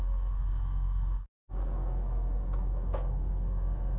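Semi-truck engine and road noise heard inside the cab: a steady low drone. It cuts out completely for a moment about one and a half seconds in.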